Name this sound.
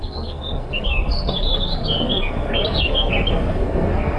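bird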